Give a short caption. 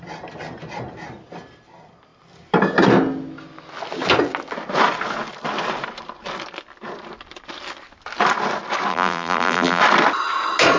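Camp cooking gear being handled at a vehicle's tailgate: scattered knocks, clatters and rubbing as items are pulled from plastic crates and a two-burner camp stove is set out.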